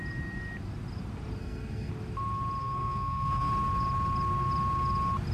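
Fire dispatch radio paging tones: a steady high tone that stops about half a second in, then after a short pause a lower steady tone held for about three seconds, over a low background rumble.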